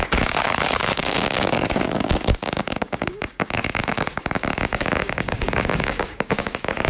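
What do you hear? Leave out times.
A long string of firecrackers going off on the ground.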